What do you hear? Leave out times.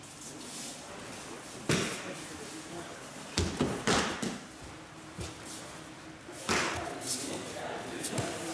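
Bodies hitting tatami mats as an aikido partner is thrown and takes breakfalls: a series of about ten heavy thuds and slaps at irregular intervals.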